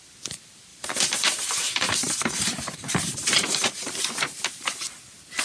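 Large glossy fold-out paper poster rustling and crackling as it is handled and turned over: one short crackle, then about four seconds of dense crinkling, easing off near the end.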